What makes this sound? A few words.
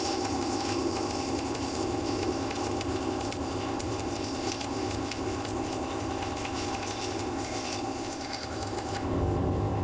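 welding arc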